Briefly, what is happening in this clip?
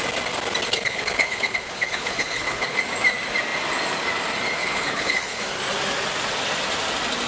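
Steady, loud rumble of vehicles and machinery in a ship's steel vehicle deck.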